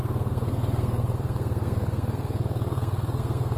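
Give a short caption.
Honda ATV engine running steadily while riding along a dirt logging road.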